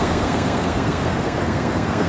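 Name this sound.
ocean surf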